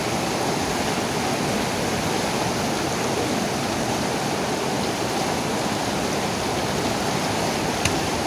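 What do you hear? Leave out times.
Fast river rapids rushing over boulders, a steady, unbroken hiss of churning water.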